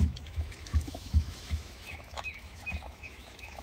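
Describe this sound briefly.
Jindo puppies playing and mouthing, giving short high-pitched squeaks and whines in several little runs, with soft thumps and scuffles close to the microphone.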